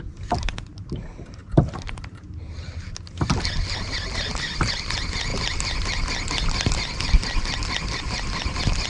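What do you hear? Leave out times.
Shimano Vanford spinning reel working while jigging.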